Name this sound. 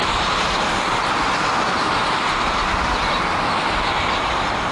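traffic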